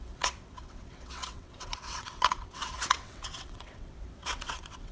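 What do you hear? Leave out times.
Scissors cutting into a cardboard toilet paper roll: an irregular run of short snips and crackles of the cardboard.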